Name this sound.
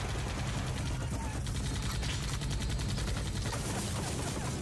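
gunfire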